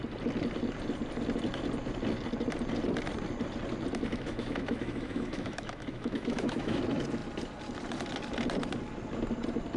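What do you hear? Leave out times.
A scooter riding along a concrete path: a steady rumble of its wheels and running gear, with irregular bursts of rattling and clatter as it goes over bumps and slab joints.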